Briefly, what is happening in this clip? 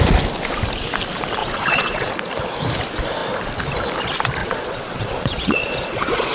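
River water running and splashing.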